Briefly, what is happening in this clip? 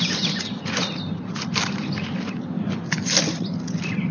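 Dry fallen leaves crackling and rustling in short, irregular bursts as a grey squirrel digs and scrabbles among them.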